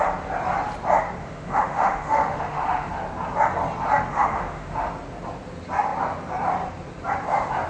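Repeated short animal calls, coming in quick clusters of a few at a time.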